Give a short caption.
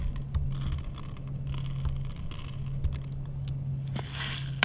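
Hands scraping and rustling the paper covers over holes in dry soil, with plastic bottles crinkling, in irregular small strokes.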